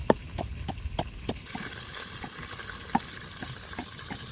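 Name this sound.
mortar and pestle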